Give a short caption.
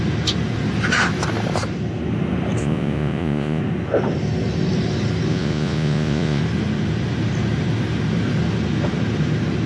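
Cabin-side rumble of a Boeing 767-300ER taxiing on engine power, steady and low, with a few light clicks and rattles.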